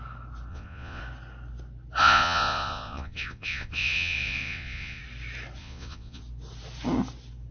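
A woman's breathy exhales and sighs close to the microphone, a few of them, the loudest about two and a half seconds in, with a short low hum near the end.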